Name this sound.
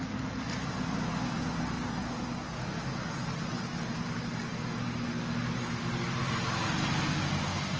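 vehicle engine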